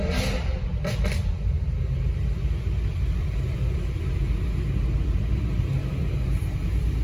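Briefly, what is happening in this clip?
Car engines and tyres on a wet road, heard from inside a following car's cabin: a steady low engine sound, with a Chevrolet Corvette C7's V8 ahead.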